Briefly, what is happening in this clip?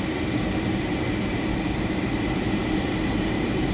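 Inside the cabin of a Boeing 757-300 taxiing.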